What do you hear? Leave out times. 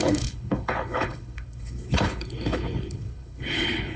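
Light handling of a small plastic drone landing-gear part and a tiny screw with a thin metal tool: a few scattered clicks and taps.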